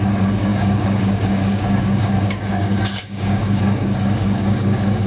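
Steelmaster SM-L20N lockseamer running with a steady electric hum as its six-station forming rolls draw a galvanised sheet through to roll a C cleat profile. A short click and a brief high metallic scrape come just past the middle.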